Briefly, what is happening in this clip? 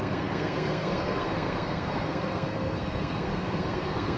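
Boeing 767 jet engines running at steady power, a continuous loud rush of noise with a steady high-pitched whine over it.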